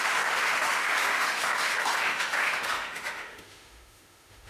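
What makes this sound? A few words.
applause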